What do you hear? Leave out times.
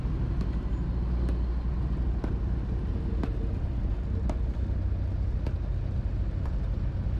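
Heavy diesel engine running steadily close by, a low even drone, most likely the Komatsu PC220LC excavator's engine.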